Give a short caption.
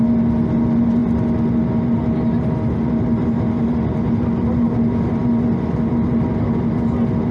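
Karosa LC735 coach's diesel engine running at a steady cruising speed, heard from inside the bus as an even drone under steady road noise.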